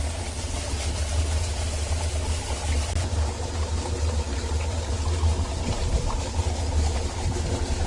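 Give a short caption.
A motor running with a steady low hum, over a continuous wash of running water.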